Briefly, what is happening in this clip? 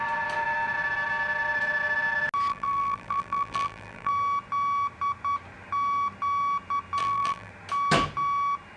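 Icom IC-S700 HF transceiver's speaker receiving amateur signals.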